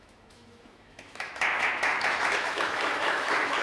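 Audience applauding, breaking out about one and a half seconds in and continuing steadily.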